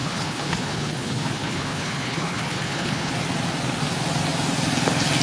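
A steady low engine-like hum that slowly grows louder.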